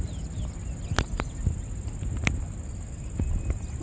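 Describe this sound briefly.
Scattered sharp clicks and taps from handling a caught fish and working the hook and line free, over a steady high-pitched insect drone.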